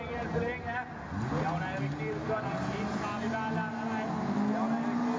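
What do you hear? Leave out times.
Several folkrace cars racing on a dirt track, their engines revving up and falling back again and again as they accelerate and lift through the corners.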